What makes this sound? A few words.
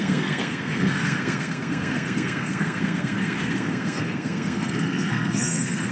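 freight train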